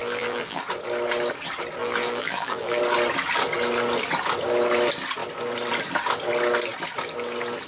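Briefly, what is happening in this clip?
Electrolux Premium Care LWI13 washing machine in its first rinse.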